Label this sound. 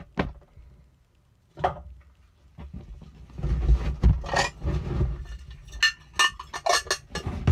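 petri dish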